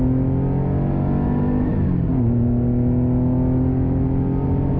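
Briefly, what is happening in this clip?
Race car engine heard from inside the cabin, pulling hard uphill.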